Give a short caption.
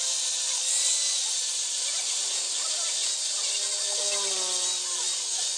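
Angle grinder with a sanding disc on a rubber backing pad, sanding a wooden knife handle: a steady high hiss of abrasive on wood over the motor's wavering whine.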